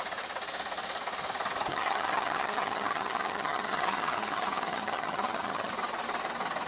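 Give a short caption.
Diesel engine of a London Transport RT double-deck bus (AEC Regent III) running close by with a steady diesel clatter.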